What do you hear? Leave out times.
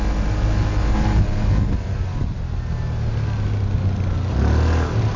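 Yamaha Rhino side-by-side's engine running while driving on a gravel road, heard from the driver's seat, its pitch rising and falling with the throttle. Stretches of rushing tyre and road noise come and go.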